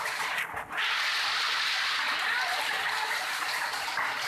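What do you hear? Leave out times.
Heavy rain mixed with hailstones pelting down on concrete and corrugated metal roofs, a loud, dense, steady hiss.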